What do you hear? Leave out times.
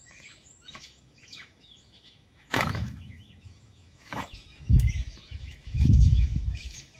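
Small birds chirping throughout.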